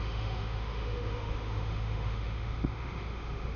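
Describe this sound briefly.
Diesel engines of tipper trucks and a tracked excavator running steadily in a low drone.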